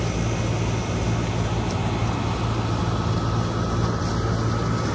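Steady low mechanical hum over an even background hiss, unchanging throughout.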